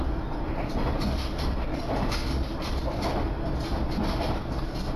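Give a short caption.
Inside a diesel railcar under way: wheels clattering over rail joints over a steady rumble.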